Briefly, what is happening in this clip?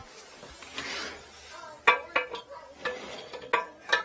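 Light handling noises on a porcelain toilet.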